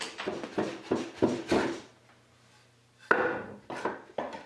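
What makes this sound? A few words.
hammer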